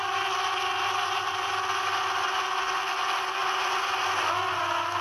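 Drone propellers whining steadily in a multi-toned hum, the pitch shifting about four and a half seconds in as the motors change speed.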